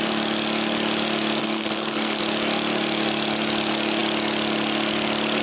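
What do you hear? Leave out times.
Modified garden pulling tractor engines running loudly and steadily.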